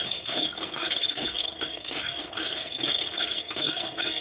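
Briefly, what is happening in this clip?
Metal spatula scraping and stirring raw peanuts around a hot, dry metal karahi as they roast: a fast, continuous run of scrapes, clinks and rattling nuts, with a steady ringing note from the pan.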